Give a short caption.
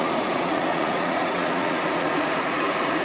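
Sanitaire SC679J commercial upright vacuum cleaner running steadily on carpet, its motor noise topped by a thin, high steady whine, as it picks up clumps of dust and lint.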